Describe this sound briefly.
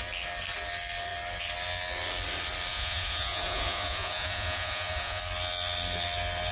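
Dr. Pen electric microneedling pen running with a faint, steady buzz as its needle cartridge is glided over the skin of the face.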